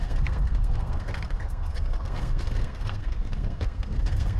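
Wind buffeting the microphone in a heavy, gusting rumble, over irregular footsteps on a dry dirt and grass path.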